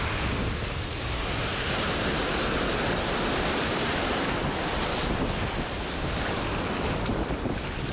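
Surf washing and churning over a rocky shoreline shelf, a steady rush of water, with wind rumbling on the microphone.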